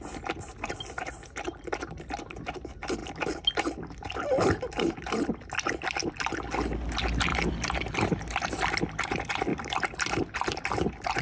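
French bulldog lapping water from a bowl: quick, wet laps repeating in a steady rhythm.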